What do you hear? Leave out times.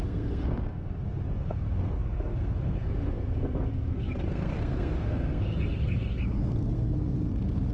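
Wind rushing over the camera over the steady running of a Peugeot Métropolis three-wheeled scooter's engine while riding.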